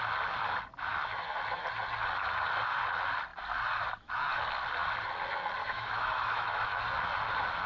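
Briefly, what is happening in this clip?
Twin 130-size DC motors of a radio-controlled toy boat driving its propellers through the water: a steady motor noise.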